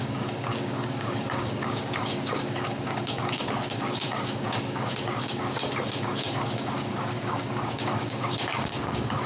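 Steel spoon stirring a thick sugar, milk and butter glaze in a ceramic bowl, clinking and scraping against the bowl in irregular sharp clicks, with a quick cluster near the end, over a steady low hum.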